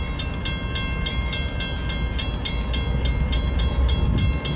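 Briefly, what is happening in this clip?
Grade-crossing bell ringing steadily while a Canadian Pacific GE AC4400CW diesel locomotive sounds its multi-note horn.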